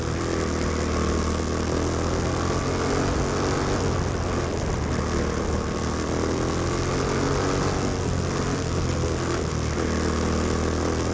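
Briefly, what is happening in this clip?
Single-cylinder four-stroke Briggs & Stratton Animal kart engine, heard from on board a caged dirt-track kart, running hard on the track. Its pitch rises and falls as the throttle comes on and off through the laps.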